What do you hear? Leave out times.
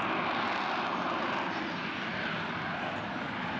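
Harrier jump jet's Pegasus turbofan giving a steady, loud jet noise as the aircraft hovers on vectored thrust during a vertical landing.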